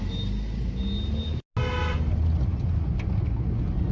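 Vehicle horn sounding in a run of short toots that stop abruptly about one and a half seconds in, then a single short horn beep over the steady low rumble of traffic.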